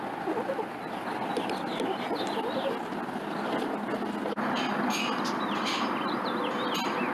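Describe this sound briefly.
Small birds chirping over a steady outdoor hiss.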